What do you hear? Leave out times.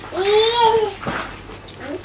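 Young children's voices: short, high-pitched wordless exclamations.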